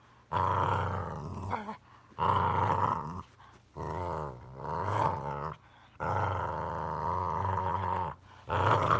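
Boxer dog growling in a string of drawn-out grumbles, about six in a row, each half a second to two seconds long, with short pauses between them.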